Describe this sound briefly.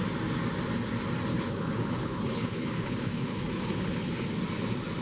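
CNC laser cutter running as it cuts a polyurethane foam insert.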